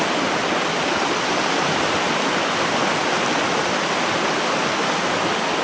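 Creek water rushing steadily over rocks in a small cascade.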